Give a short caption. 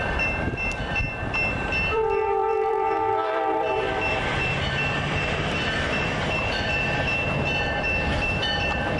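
Amtrak Downeaster passenger train passing a grade crossing.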